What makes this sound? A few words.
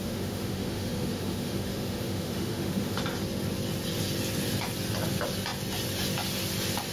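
frying garlic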